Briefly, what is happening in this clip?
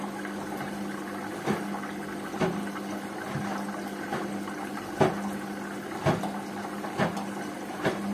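Hotpoint Ariston and Rainford front-loading washing machines washing: water rushing and sloshing in the drums over a steady machine hum, with irregular knocks and clicks from the tumbling load.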